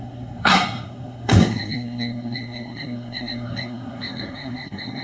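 Microwave oven door shut with two knocks, the second louder. The oven then starts running with a low steady hum while its keypad beeps about three times a second as the seven-minute cooking time is entered.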